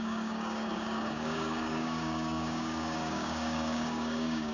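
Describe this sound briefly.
Small petrol engine of a walk-behind double-drum roller running steadily as the roller compacts bare soil.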